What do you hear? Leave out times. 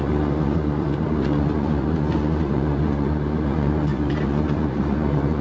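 Steady cabin roar of an Airbus A320-200 in flight: engine and airflow noise, heavy in the low end and even in level throughout.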